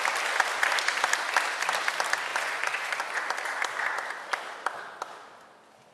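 Audience applauding with a dense patter of claps that thins out and dies away about five to six seconds in.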